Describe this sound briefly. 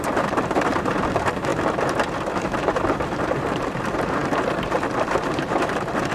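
Heavy thunderstorm rain falling steadily, with many sharp close drop hits.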